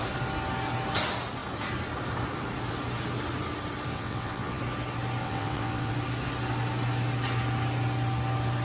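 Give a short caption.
Car wash tunnel dryer blowers and tunnel machinery running: a steady low hum with a few held tones over a rush of air, slowly growing louder, with a handful of sharp clicks.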